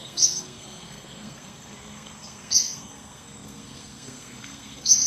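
Four short, loud, high-pitched chirps from a small animal: two in quick succession at the start, one about two and a half seconds in, and one near the end. A faint steady outdoor background runs beneath them.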